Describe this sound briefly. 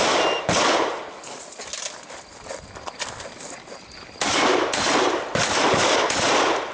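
Shotgun fired in quick strings of shots at close range, each shot ringing out, the strings broken by short pauses.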